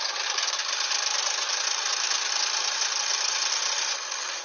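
Kodak instant camera's motor running to eject the dark slide from the film pack, a steady whirring rattle of motor and gears that eases off near the end as the slide comes out.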